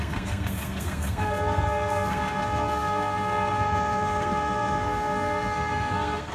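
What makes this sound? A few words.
locomotive horn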